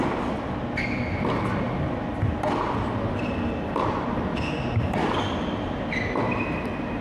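Tennis rally on an indoor hard court: the ball cracking off racket strings and bouncing on the court, about eight sharp hits spread out with a short echo after each. Short high squeaks, typical of shoes on the hard court, come between the hits.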